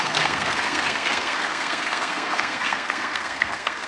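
Audience applauding, beginning to die down near the end.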